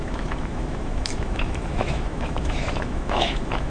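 Close-miked chewing of a mouthful of chicken enchilada, with scattered light clicks and scrapes of a knife and fork cutting food on the plate; one sharper click comes about a second in.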